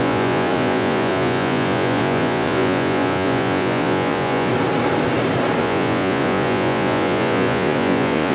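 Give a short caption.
Web printing press running at speed, with its paper web streaming over the rollers: loud, steady machine noise with faint steady whines.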